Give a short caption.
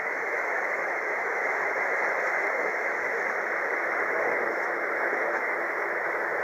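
Steady rushing noise of wind and churning wake water alongside a ship under way, thin and tinny in tone.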